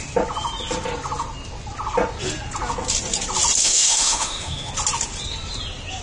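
Chickens clucking in short calls every half second or so, with a louder rustle of dry sticks being handled about three and a half seconds in.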